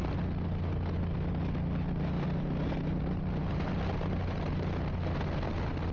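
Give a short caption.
Motorcycle engine running steadily while riding.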